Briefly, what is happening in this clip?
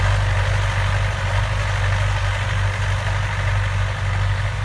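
Belarus 820 tractor's four-cylinder diesel engine running steadily under load as it pulls a tillage implement through the soil.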